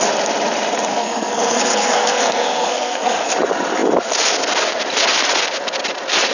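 Handling noise from a phone: cloth rubbing and scraping over the microphone, with knocks that come thicker and louder in the second half, over a steady background rumble.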